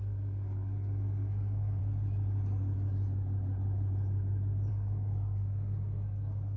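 Hot rod engine idling steadily: a loud, even, deep rumble.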